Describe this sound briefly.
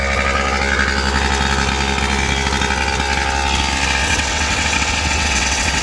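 Two-stroke gasoline engine of a Primal RC Raminator 1/5-scale RC monster truck idling.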